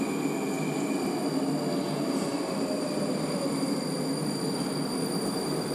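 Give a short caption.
Moscow Metro train running on the Big Circle Line, a steady loud rumble of wheels and traction motors.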